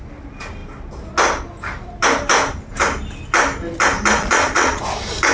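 Crackling of a crumpled dry scrap as a rhesus macaque picks through it with its hands: a quick, irregular run of short crinkles starting about one and a half seconds in.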